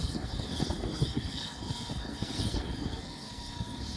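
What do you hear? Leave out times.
Light sport aircraft idling while holding short, its propeller turning. A steady high-pitched whine sits over the engine, giving it an unusual, turbine-like sound.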